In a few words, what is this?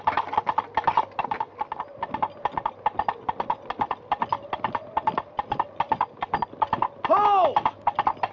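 coconut shells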